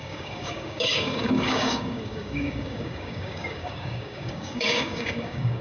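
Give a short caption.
Spatula scraping and clinking against an aluminium wok and a ceramic plate as braised fish and sauce are served out. A few sharp clinks stand out.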